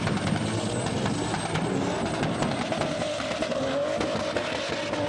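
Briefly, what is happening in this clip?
SUV engine held at high revs with tyres squealing as it spins donuts in a smoky burnout. The sound is loud and steady throughout, with a thin high whine over it.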